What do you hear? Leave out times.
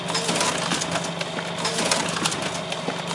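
Pitney Bowes Relay 4500 folder-inserter running a fold-and-insert job: a steady motor hum under fast, continuous clicking of the paper-handling mechanism.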